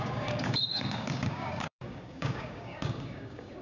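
Gym crowd shouting during play, with a short referee's whistle about a second in. After a brief cut, a basketball bounces on the hardwood floor a couple of times over crowd chatter as the free-throw shooter gets ready.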